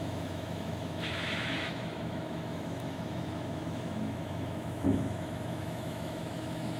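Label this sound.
machine hum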